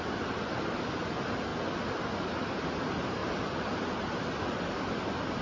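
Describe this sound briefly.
Whitewater river rapids rushing in a steady, unbroken wash of water noise.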